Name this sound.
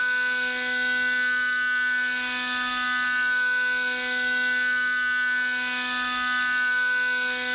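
CNC milling machine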